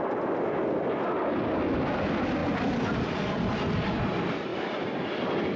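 Military aircraft flying overhead: loud, steady engine noise that starts suddenly and holds.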